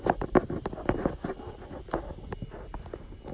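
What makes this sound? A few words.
clicks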